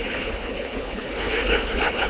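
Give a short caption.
Shallow stream running over stones: steady, even water noise.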